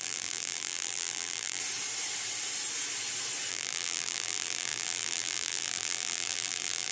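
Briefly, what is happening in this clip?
Large vertical log band saw running steadily as it saws a sugi (Japanese cedar) log on its carriage, a continuous loud, high-pitched mechanical noise.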